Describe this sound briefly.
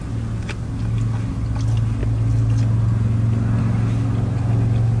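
Close-up chewing and biting of a soft-bread sub sandwich, with small wet clicks scattered through, over the steady low hum of the car's idling engine.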